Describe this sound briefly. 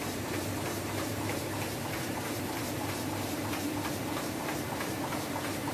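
Ryobi four-colour offset printing press running steadily at speed: a continuous dense mechanical clatter with a fast, even rhythm over a constant low hum.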